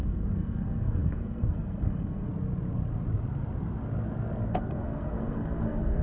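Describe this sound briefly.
Steady low rumble of road traffic on a city street.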